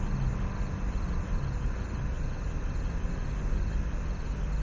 北投區豐年里, Taipei City - Environmental sounds
Traffic Sound, Environmental Noise
Binaural recordings